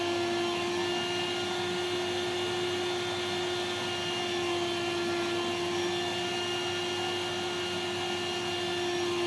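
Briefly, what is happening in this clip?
Automatic cotton candy vending machine spinning its floss head.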